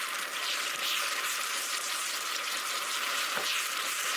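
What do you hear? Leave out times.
Mapo tofu sauce sizzling and bubbling in a frying pan while a spatula stirs it, with light scrapes and taps of the spatula against the pan. The sauce has just been thickened with starch slurry.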